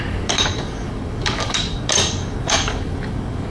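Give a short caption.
Open-end wrench on a bicycle pedal spindle, tightening the right pedal into the crank arm.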